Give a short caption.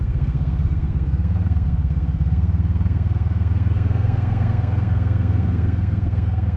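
Ski-Doo Expedition snowmobile running under way on a snowy trail, heard from on board the machine.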